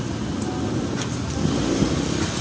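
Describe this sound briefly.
A motor vehicle engine running steadily with a fast, even pulse, and a few light clicks of a metal spoon against a glass bowl.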